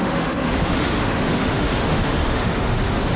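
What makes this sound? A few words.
whitewater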